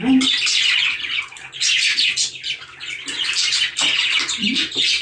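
Pet birds chirping in quick runs of high chirps, in several bursts with short gaps between them.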